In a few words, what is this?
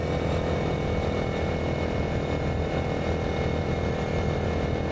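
ATV engine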